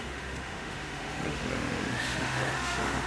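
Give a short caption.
A large engine running steadily, its pitch slowly rising and falling, with voices underneath.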